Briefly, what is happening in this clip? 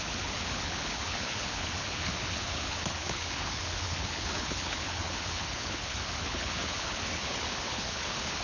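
A waterfall's steady rush of falling water.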